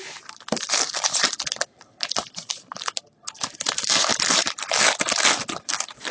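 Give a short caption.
A foil trading-card pack wrapper being torn open and crumpled, crackling and crinkling in two loud spells.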